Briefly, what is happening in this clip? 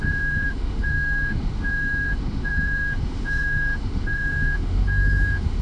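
A car's reverse-gear warning beeping: evenly spaced single-tone beeps as the car backs up, over the steady low rumble of its engine and tyres heard from inside the cabin.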